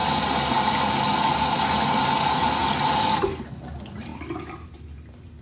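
Bathroom sink tap running steadily, then turned off suddenly about three and a half seconds in. After that, only the faint rub of a towel patting a face dry.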